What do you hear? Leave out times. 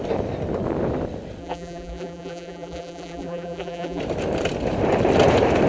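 Mountain bike riding down a rocky dirt trail: knobby tyres rolling and crunching over roots and stones, with the bike rattling over the bumps.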